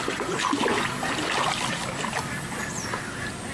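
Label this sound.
water splashing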